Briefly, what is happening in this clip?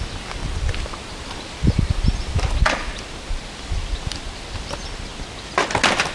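Wooden skateboard deck and wheels clacking against concrete as a small child steps on the tail and off the board: about half a dozen sharp clacks.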